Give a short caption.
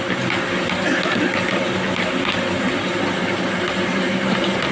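Metal spoon clicking and scraping against a plastic tub while chopped radish and tomato salad is stirred.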